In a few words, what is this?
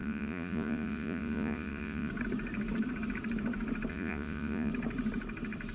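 bicycle ride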